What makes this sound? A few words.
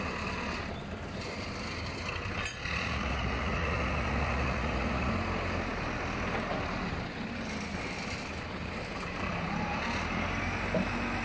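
engine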